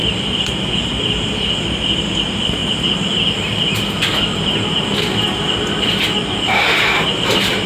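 Steady high-pitched chirring of insects in the background over a faint hum, with a short rustle about six and a half seconds in.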